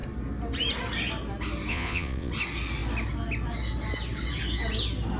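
Many caged pet birds chirping and squawking together, in quick high calls and short sweeps, with one louder falling squawk about four and a half seconds in.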